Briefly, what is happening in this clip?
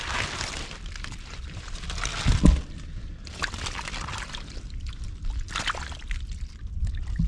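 Hands sloshing and splashing through shallow muddy water among water hyacinth while groping for fish in the mud. The splashes come in irregular bursts.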